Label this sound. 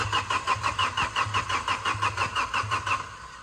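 engine starter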